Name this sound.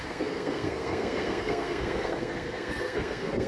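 train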